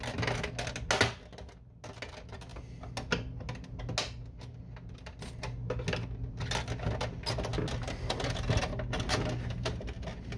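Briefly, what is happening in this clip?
Plastic housing of a Canon Pixma MG5220 inkjet printer being handled and pried apart with a screwdriver: irregular clicks, knocks and rattles of plastic parts and clips.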